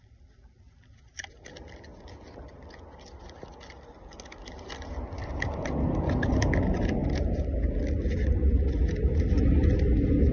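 Cardboard box of Fujifilm Provia 100F 35 mm film being handled and opened in the hands: crackles, scrapes and clicks throughout, with a sharp click about 1.2 seconds in. From about halfway a low rumble grows louder and becomes the loudest sound.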